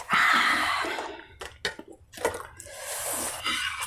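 Metal spatula scraping and tapping on a hot flat dosa pan while working under a cooking egg dosa. There is a sharp knock and a scrape of about a second near the start, a few light taps, and a softer scrape later on.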